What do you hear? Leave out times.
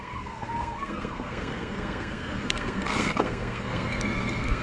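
Bosch Performance Line CX mid-drive motor of an e-mountain bike whining under load on a climb, its pitch wavering up and down with the pedalling. Tyre noise on the dirt trail and scattered sharp clicks and knocks from the bike on rough ground run underneath.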